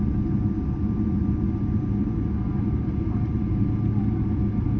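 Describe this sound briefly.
Airliner cabin noise while taxiing: the jet engines at idle give a steady low rumble, with two faint steady whine tones above it.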